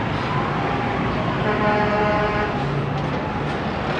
Cl., Bogotá, Colombia - Paisaje Urbano
Trafico de carros por una avenida principal, se logra escuchar el pasar de carros, motos y camiones, además de percibir los sonidos de frenos y pitos